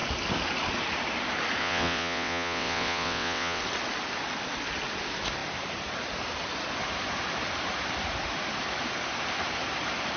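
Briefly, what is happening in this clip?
Waterfall on a mountain river.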